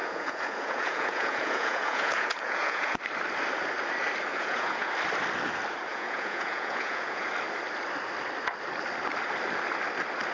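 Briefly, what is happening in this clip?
Whitewater rapids of a mountain river at high water, heard from a kayak's deck: a loud, steady rush of churning water splashing over the boat, broken by a few brief knocks.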